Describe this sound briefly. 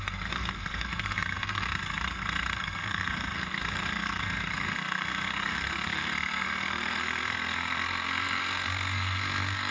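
Onboard sound of a racing kart's small single-cylinder engine running hard around a lap.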